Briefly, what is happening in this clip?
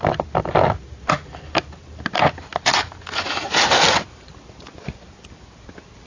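A clear plastic blister tray and thin plastic parts bags being handled: irregular crinkling and crackling with a few sharp clicks.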